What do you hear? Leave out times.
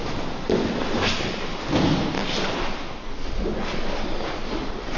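Bodies and hands thudding and scuffing on a grappling mat during a jiu-jitsu roll, a series of irregular dull thumps.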